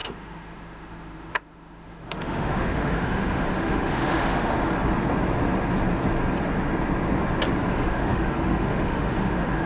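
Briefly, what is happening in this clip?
Cabin sound of a 2004 Subaru Forester XT driving, with its turbocharged flat-four engine and the road making a steady low hum, broken by scattered sharp clicks.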